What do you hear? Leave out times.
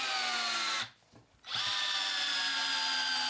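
Ryobi RSD18 18V cordless screwdriver whining as it drives a long screw into a log.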